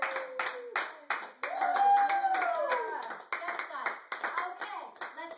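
Several people clapping hands in a steady rhythm while a woman's voice sings long, drawn-out wordless notes. The loudest note, in the middle, rises and then falls.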